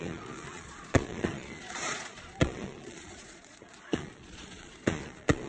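Fireworks going off: about seven sharp bangs at uneven intervals, with a brief crackling hiss about one and a half seconds in.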